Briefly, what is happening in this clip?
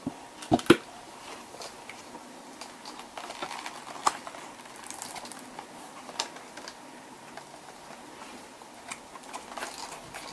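Hand handling of a leather holster and model-gun cartridges: scattered small clicks, taps and leather rustling.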